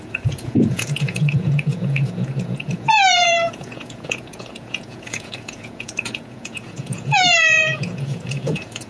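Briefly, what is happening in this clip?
A cat licking a Churu paste treat from a squeezed tube, with wet lapping and smacking clicks.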